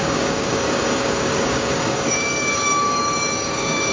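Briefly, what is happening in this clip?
Morbidelli SCM M 100 CNC processing centre's 5-axis spindle machining a wooden panel: a loud, steady machine hum with a constant whine.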